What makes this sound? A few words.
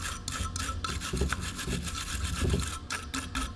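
wire brush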